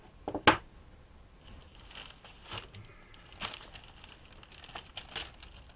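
Handling noises on a craft table: one sharp tap about half a second in, then bouts of rustling and crinkling of card or plastic sheets being picked up and moved.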